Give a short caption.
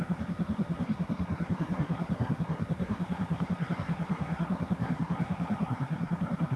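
Honda Rebel 500's parallel-twin engine idling steadily at a standstill, an even low pulse of exhaust beats.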